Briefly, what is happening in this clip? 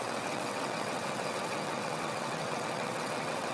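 HST Class 43 power car's diesel engine running steadily at the platform.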